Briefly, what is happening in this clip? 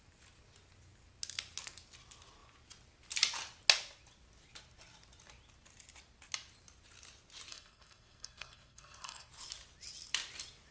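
Plastic casing and circuit boards of a portable DVD player being pried apart and handled: irregular clicks, snaps and scrapes of plastic.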